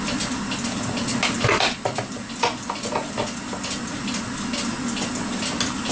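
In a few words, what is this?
hand tool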